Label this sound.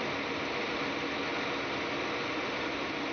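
engine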